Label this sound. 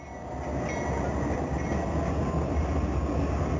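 train horn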